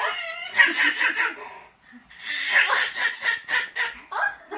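A young child laughing and giggling in two long, high-pitched bouts, with shorter giggles near the end.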